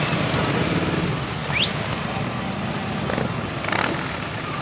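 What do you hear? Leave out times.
Motorcycle engines idling in a steady low rumble, with a few sharp clicks scattered through.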